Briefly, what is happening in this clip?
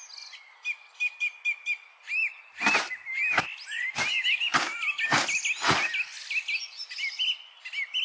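Birds chirping throughout.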